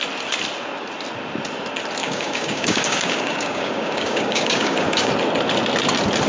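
Airsoft guns firing: irregular strings of sharp snapping shots, with a loud cluster about three seconds in and quicker, denser firing near the end.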